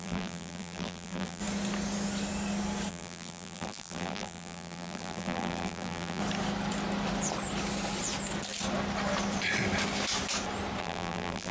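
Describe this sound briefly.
Aerosol spray paint cans hissing in short bursts, with a few sharp knocks.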